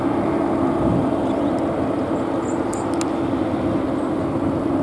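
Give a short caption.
Steady drone of a CLAAS Lexion combine harvester cutting wheat, with a tractor running alongside. A few faint high bird chirps.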